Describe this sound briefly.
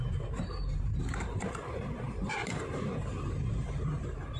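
A few light metal clicks as the needle-bar and presser-bar assembly of a Godrej hand sewing machine is handled and fitted into the machine head.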